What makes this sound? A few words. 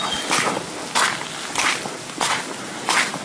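footsteps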